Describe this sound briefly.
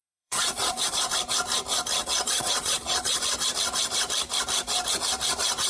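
Hand hacksaw cutting into the tip of a conch shell.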